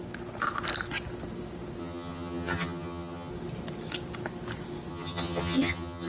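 Close-up chewing and mouth sounds of someone eating tteokbokki, chewy rice cakes in sauce, with a few short clicks and soft smacks scattered through it over a faint steady hum.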